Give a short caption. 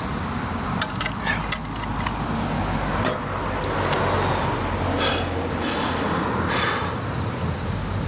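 A person eating instant yakisoba noodles from a plastic container with chopsticks.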